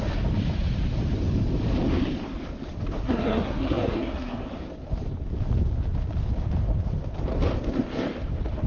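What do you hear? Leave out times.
Wind rushing over the camera microphone while skiing downhill.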